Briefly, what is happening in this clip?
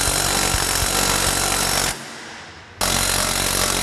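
Impact wrench hammering in long runs.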